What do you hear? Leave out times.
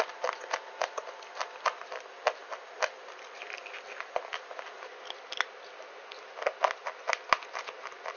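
A person biting and chewing dry clay bars close to the microphone.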